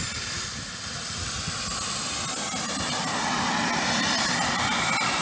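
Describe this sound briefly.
Model turbine jet engines on radio-controlled A-10 Warthog models running at taxi power: a high whine over a rushing jet noise.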